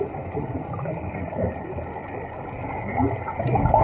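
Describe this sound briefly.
Underwater scuba breathing through a regulator.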